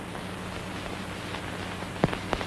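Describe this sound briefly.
Old optical film soundtrack hiss with a steady low hum and scattered crackle clicks.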